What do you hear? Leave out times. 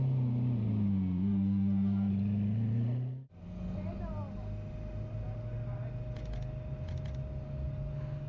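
Lamborghini supercar engine running at low revs, a deep steady note that grows louder as the car comes close.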